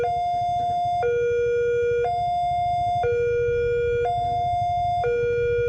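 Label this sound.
level crossing alarm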